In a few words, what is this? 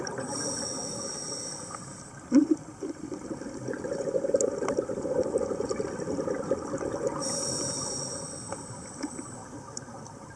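scuba regulator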